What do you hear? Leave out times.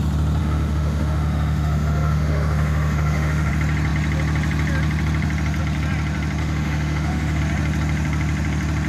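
1930s White Superpower truck tractor engine idling steadily, running for the first time in 30 years.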